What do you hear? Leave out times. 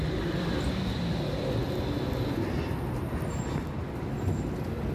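City street traffic.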